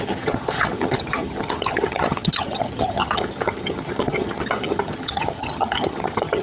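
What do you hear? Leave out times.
Close-miked mouth sounds of cotton candy being eaten: many short, irregular wet clicks and lip smacks as the floss melts in the mouth.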